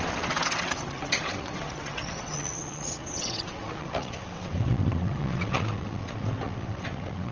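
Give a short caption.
Dodge Ram pickup truck's engine running on an icy boat ramp.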